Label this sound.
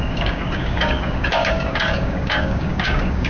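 sailboat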